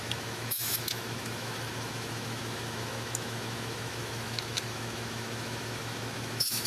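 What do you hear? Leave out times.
A few handling clicks over a low steady hum.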